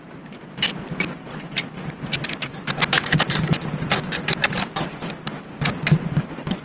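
Small metal clicks, taps and rattles of hand tools and parts being handled on a paramotor engine during reassembly, coming as quick, irregular ticks.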